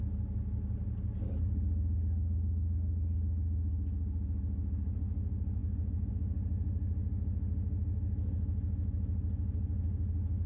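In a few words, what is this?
car engine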